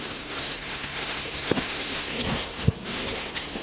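Clear polythene bag crinkling and rustling as a pair of slippers is pushed into it, with two sharp clicks a little over a second apart near the middle.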